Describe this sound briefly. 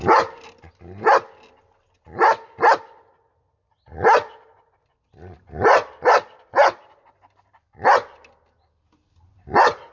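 Young long-coated German Shepherd barking: about twenty short, sharp barks in ones, twos and threes.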